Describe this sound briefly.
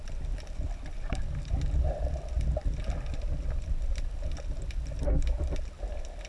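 Muffled underwater sound picked up by an action camera in its waterproof housing: a steady low rumble of moving water, with recurring muffled swells and a few sharp knocks.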